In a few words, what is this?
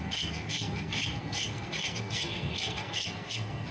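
knife scraping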